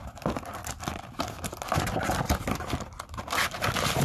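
Cardboard trading-card box being torn open by hand, with the foil card packs inside crinkling as they are handled. An irregular run of sharp rips and crackles, loudest about half a second and two seconds in, with a dense patch of crinkling near the end.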